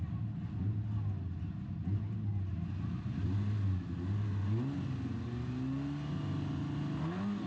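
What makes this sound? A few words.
car engine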